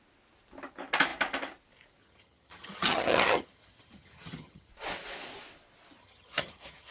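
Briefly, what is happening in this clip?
Mortar of sharp and soft sand being mixed by hand in a wheelbarrow.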